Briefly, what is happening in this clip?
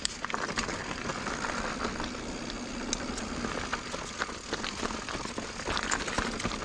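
Full-suspension 29er mountain bike riding down a rocky dirt trail: tyres rolling over dirt, loose stones and rock slabs, with the bike rattling and knocking over rock steps.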